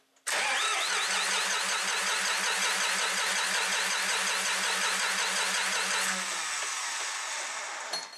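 John Deere 5400 tractor's diesel engine cranked on the starter for about six seconds without firing, an even pulsing whir that then winds down. The injector lines are cracked open to bleed out air let into the fuel system by a new fuel filter that was not filled with fuel, so the engine does not start.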